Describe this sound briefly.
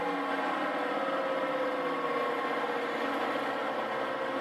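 Class 55 Deltic diesel locomotive with its two Napier Deltic engines running as it hauls a train of tank wagons slowly past.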